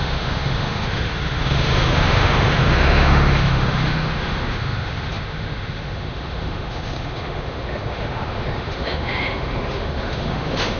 鳳山公有第二零售市場, Fengshan Dist., Kaohsiung City - in traditional market blocks
Walking in traditional market blocks, motorcycle
Kaohsiung City, Taiwan, 30 March, ~10:00